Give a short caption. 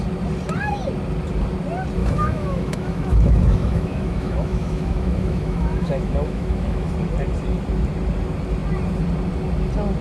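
Airbus A320 cabin noise while taxiing.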